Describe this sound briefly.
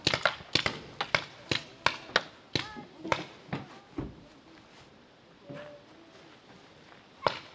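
Paintball markers firing.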